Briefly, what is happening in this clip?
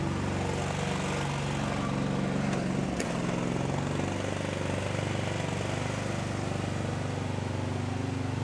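Garden tractor's 22 hp Briggs & Stratton ELS V-twin engine running steadily as the tractor drives along, its pitch shifting a little.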